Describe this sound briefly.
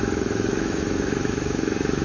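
Small single-cylinder engine of a homemade mini bike, a Predator 6.5 hp, running as the bike is ridden, its pitch rising and falling with the throttle.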